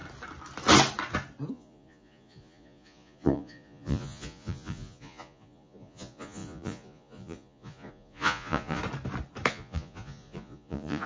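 Cardboard box and packaging of a Cricut cutting machine being opened by hand: irregular rustling, scraping and handling noises, with a loud rustle about a second in and a sharp knock a few seconds later.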